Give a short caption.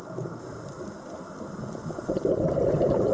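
Scuba diver breathing through a regulator underwater.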